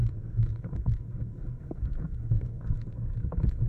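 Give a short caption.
Wind buffeting the microphone of a camera mounted on a planing windsurf rig, with many irregular taps and patters of spray and water hitting the camera housing as the board crosses choppy water.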